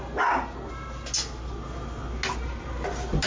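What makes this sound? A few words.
dog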